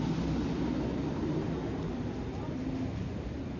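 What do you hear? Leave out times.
Downtown street ambience.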